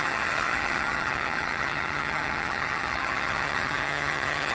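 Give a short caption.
Tractor engine running steadily while pulling a plough.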